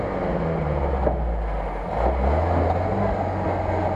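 UAZ-469 engine revving under load as its tyres spin and churn through deep mud and water. The engine note sags and then climbs again about two seconds in.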